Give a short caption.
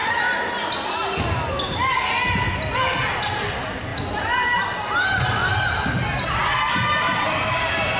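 Echoing voices of players and spectators calling and cheering in a large gym, with a volleyball being hit and bouncing on the hardwood court.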